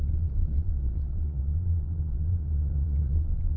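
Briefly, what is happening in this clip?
Steady low rumble of a car driving at an even speed: road and engine noise with no revving or braking.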